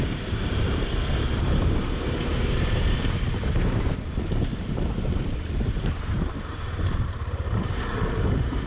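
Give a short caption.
Wind rushing over the microphone of a moving motorcycle, a steady dense rumble and hiss, with the bike's single-cylinder engine running underneath.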